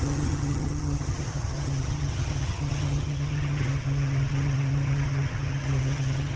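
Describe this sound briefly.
Yamaha FZS1000 inline-four engine pulling along at road speed under heavy wind buffeting on the microphone.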